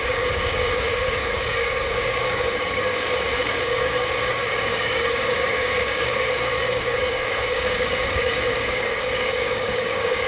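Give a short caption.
C12 steam tank locomotive standing with steam up, giving a steady hiss with a steady hum underneath.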